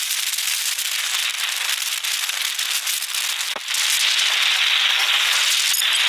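Crackling hiss of wind and road noise on the microphone of a camera carried on a moving motorbike, with no clear engine note; it jumps louder about four seconds in.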